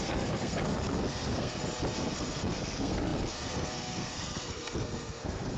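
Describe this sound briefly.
Small engine of an RC off-road buggy revving up and down as it is driven, its pitch repeatedly rising and falling.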